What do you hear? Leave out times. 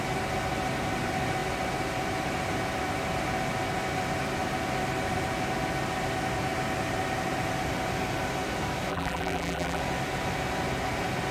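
Steady mechanical hum: an even hiss with a constant mid-pitched tone, like a fan or ventilation unit running without change.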